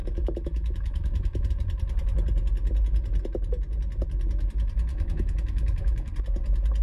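Outrigger boat's engine running steadily, with a heavy low rumble; the rumble drops away sharply near the end.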